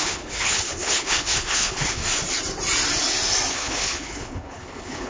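A hand rubbing and sliding over the matte-finish body of a Batmobile replica, a dry scuffing in uneven strokes that dies away about four seconds in.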